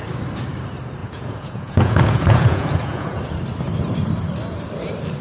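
Aerial fireworks shells bursting at a distance. There is one boom at the start, then three booms in quick succession about one and a half seconds in, with faint crackling in between.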